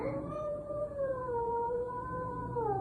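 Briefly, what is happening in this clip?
A cat yowling: a short rising-and-falling call.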